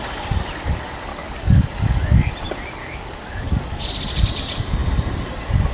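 Outdoor ambience: short, high chirping calls repeating, with a brief buzzing trill about four seconds in, over irregular low rumbles.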